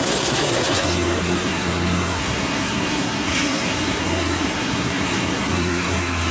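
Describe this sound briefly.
Sewing machine stitching in two runs.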